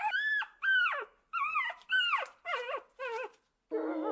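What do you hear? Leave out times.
Canine calls in three runs.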